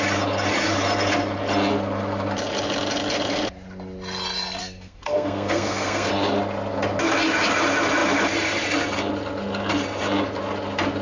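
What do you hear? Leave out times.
Pedestal drill driving a 30 mm hole saw through steel rectangular hollow section: the saw teeth cutting the steel over the drill motor's steady low hum. The cutting comes in several stretches, with short quieter pauses between them.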